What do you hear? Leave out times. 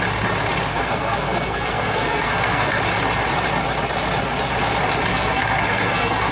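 Atlas metal lathe running slowly in back gear while a large twist drill bores a 1-inch hole through a metal part in the four-jaw chuck.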